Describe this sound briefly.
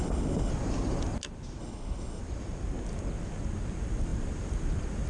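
Wind buffeting the microphone.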